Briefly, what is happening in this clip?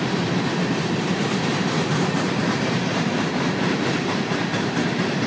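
A freight train of coal hopper cars rolling past.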